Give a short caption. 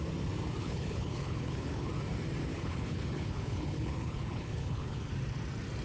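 Steady rumble of passing motorbike and car traffic on a city street.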